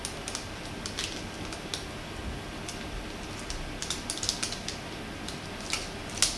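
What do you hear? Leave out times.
Plastic wrapper on a rice cracker being opened slowly: faint, scattered crinkles and crackles of the film.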